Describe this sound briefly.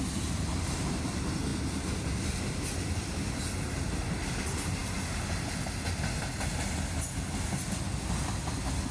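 Freight train of autorack cars rolling past at speed: a steady rumble of steel wheels on rail with clickety-clack over the rail joints.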